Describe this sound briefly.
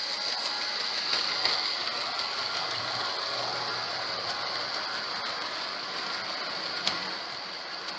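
HO-scale Life-Like 0-4-0 saddle tank locomotive's small electric motor whirring as it hauls a long train of freight cars, with the wheels of the cars rattling along the track. The sound builds up as the train gets moving at part throttle.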